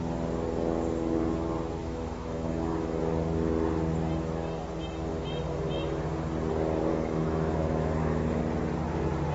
My house is about 2½ miles from Paine Field, where Paul Allen's Flying Heritage & Combat Armor Museum is headquartered. On weekends during the summer, we are frequently treated(?) to flyovers of some of his vintage WWII fighter planes; sometimes 3 or 4 of them together in formation. They fly circles over us, until they run out of gas and return to the field. They are loud.
Major elements:
* World War Two-era prop airplanes (I missed the little red jet earlier)
* Oystershell windchimes
* Distant leaf blowers
* Birds
* Delivery vans